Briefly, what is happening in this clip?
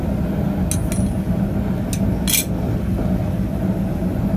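Scattered light metal taps and clinks as a red-hot mild-steel coil is worked on an anvil with hammer, tongs and a bending bar, over a steady low drone.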